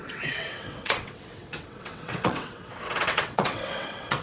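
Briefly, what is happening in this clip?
A person moving back from the camera and settling into a chair.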